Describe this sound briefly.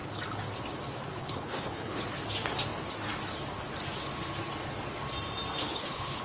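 Water trickling and dripping steadily from soaked, freshly dyed cloth held up to drain, with a few sharp clicks now and then.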